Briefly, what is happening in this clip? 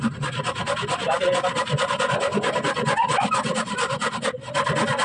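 Hand saw cutting through a wooden rail with steady back-and-forth strokes.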